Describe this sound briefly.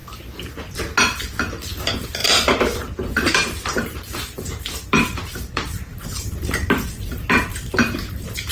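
Spoons scraping and clinking against ceramic rice bowls while two people eat, in irregular light clicks and scrapes.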